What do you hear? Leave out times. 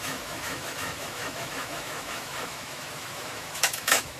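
Steady rush of a small stream, with a few sharp knocks scattered through, several of them in close pairs.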